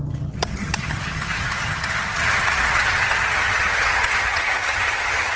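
Audience applauding: a couple of single claps about half a second in, then steady applause from the whole room.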